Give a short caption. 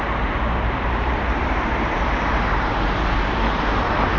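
Steady city road traffic.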